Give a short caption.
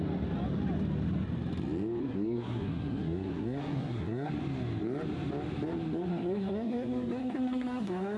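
Two modified all-wheel-drive turbo street cars revving hard.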